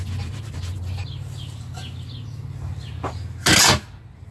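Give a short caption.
A steady low background hum with faint scattered ticks.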